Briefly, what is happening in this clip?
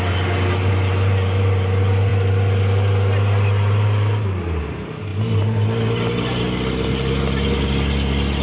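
Engine of an odong-odong tourist shuttle running under load as it carries passengers up a hill road.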